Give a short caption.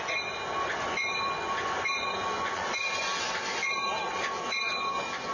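Amtrak Pacific Surfliner train, led by an F59PHI diesel locomotive, passing close by at speed with a dense rumble of wheels on rail and a steady high whine.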